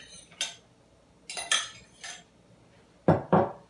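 Metal spoon clinking and scraping against a glass measuring cup and a stainless steel saucepan as vegetables are spooned into the pot. Two louder knocks come just after three seconds in.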